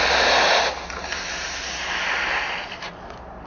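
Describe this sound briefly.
A man's heavy sigh.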